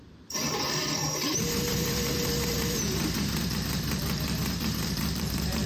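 Saito 90R3 three-cylinder four-stroke radial gas engine being started by its electric auto-starter. About half a second in, the starter spins the engine with a rising whine that holds steady, and the engine fires and catches. The starter whine drops away about three seconds in, and the engine then runs on steadily.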